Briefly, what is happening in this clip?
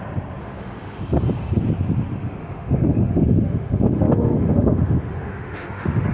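Car cabin noise while driving in slow freeway traffic: a steady engine and road hum.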